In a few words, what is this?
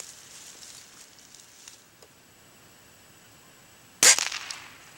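air rifle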